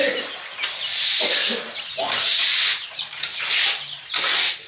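Repeated rasping strokes of the chicken coop floor being scraped clean, a little over one a second, the loudest near the middle.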